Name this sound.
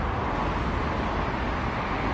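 traffic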